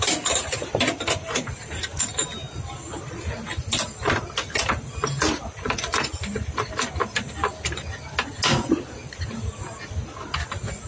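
Irregular metallic clinks and knocks of steel gears and shafts being handled and seated inside an open Kamco power tiller gearbox casing, with one sharper knock about nine seconds in.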